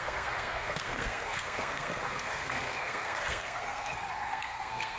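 Steady rush of flowing water, with a few light clicks.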